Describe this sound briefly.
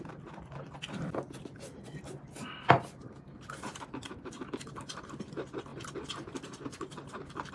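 Close-up eating sounds: crisp chewing of crunchy pickled mustard tuber and slurping of noodles. Many small clicks and crackles run through.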